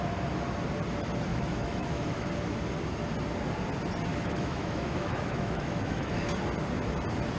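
Steady, loud machine noise of a mechanical bull ride in motion, with a low thump near the end.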